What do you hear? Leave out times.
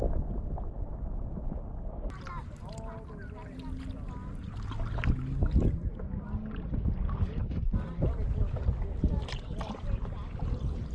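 Kayak paddles dipping and splashing in calm water, with drips and knocks against the hulls, over a steady low rumble on the microphone.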